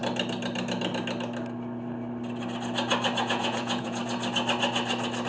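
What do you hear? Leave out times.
A 1981 Delta 12-inch wood lathe's motor hums steadily while a turning tool cuts the face of a spinning spalted maple blank. The cuts come in long stretches of scraping noise with four short breaks where only the motor hum is left.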